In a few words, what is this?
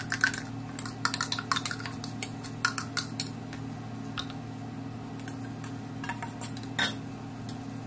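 food chopper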